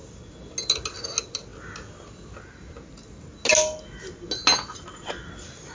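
Steel hand tools clinking on the gear-shift linkage nut of a Bajaj Dominar 400 as it is tightened to take up play in the linkage. A few light metallic clicks come about a second in, then one sharp ringing clink a bit past the middle, followed by a few more clinks.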